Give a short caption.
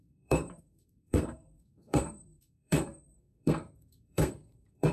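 Sledgehammer blows on red-hot steel cut from a hardened crusher blade, held on a small anvil, each blow a sharp clang with a brief metallic ring.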